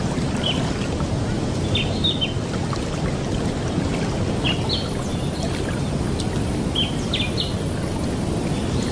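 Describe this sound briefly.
Steady trickling, lapping water.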